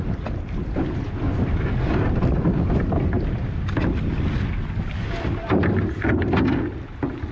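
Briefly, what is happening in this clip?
Wind buffeting the microphone in a steady low rumble, with frequent short knocks and splashes from a wooden canoe paddle being worked through the water as the canoe is paddled away from shore.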